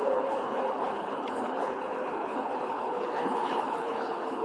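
Steady running noise of an R2.2 low-floor tram in motion: wheels rolling on the rails with its running gear, and a few faint tones that shift slightly in pitch.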